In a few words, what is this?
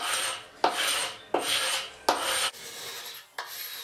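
paint scraper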